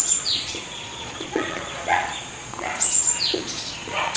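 A bird chirping faintly in the background: two short calls that fall in pitch, about three seconds apart. Soft mouth and chewing sounds from people eating momos come in between.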